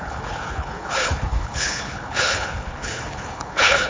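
A person breathing hard while walking through the woods, a short breath about every second and a quarter, over a low rumble of walking and phone handling.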